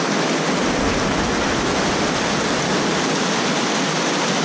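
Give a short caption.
Small waves washing against the rocks of a jetty, a steady wash of water.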